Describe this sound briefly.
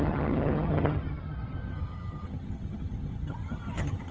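Plow truck driving, with a steady low rumble of engine and road noise.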